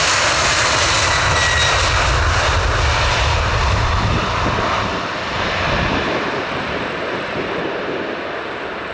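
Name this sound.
jet airliner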